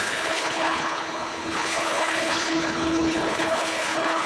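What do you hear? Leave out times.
Wood shaving machine running under load, its cutter turning wood into shavings.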